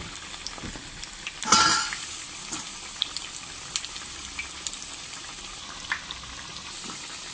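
Moong dal nuggets deep-frying in hot oil in a pan: a steady sizzle with scattered small crackles, and one louder sharp pop about one and a half seconds in.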